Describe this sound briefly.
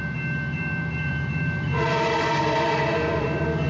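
Amtrak F59PHI diesel locomotive sounding its air horn in repeated long blasts as it approaches, over the growing rumble of its diesel engine.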